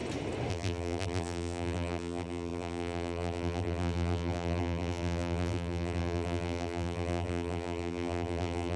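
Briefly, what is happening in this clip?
785 mm narrow-gauge train running steadily along the track: a continuous rumble of wheels on rails, with a few brief clicks.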